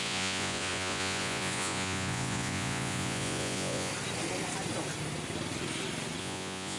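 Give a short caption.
Street traffic noise: a motor vehicle engine running steadily close by, with passing traffic and indistinct voices.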